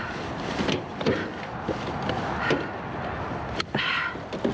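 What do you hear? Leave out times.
A grabber tool rummaging among plastic bottles, cartons and plastic bags in a dumpster: irregular clatters, knocks and scrapes mixed with rustling plastic.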